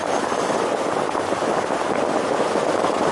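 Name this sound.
vehicle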